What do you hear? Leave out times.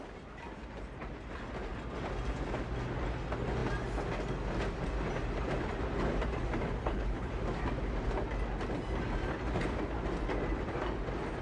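A diesel switcher, which the uploader tags as an Alco S-2, hauls passenger coaches past: engine rumble and wheels clicking over rail joints.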